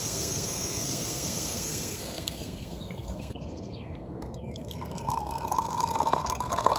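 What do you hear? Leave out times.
Boiling water poured from a camping kettle into a mug, the filling note rising in pitch as the mug fills.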